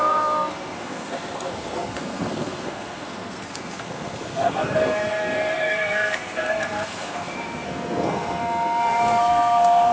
praying atoll
the pray of the island
21 June 2010